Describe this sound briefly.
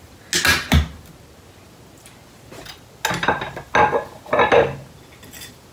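Tableware clatter.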